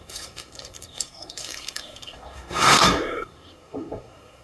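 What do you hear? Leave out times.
Small birds chirping in the background, over kitchen handling noises.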